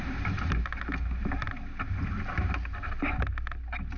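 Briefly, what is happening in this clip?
Strong wind buffeting the camera's microphone on a 29er skiff sailing fast in heavy air, over the rush of water and spray along the hull, with scattered sharp slaps.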